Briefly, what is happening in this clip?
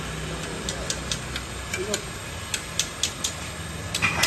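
Gas welding torch hissing steadily while brazing a stainless steel motorcycle exhaust, over a low workshop hum.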